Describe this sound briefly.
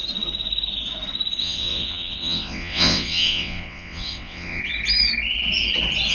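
Canaries singing.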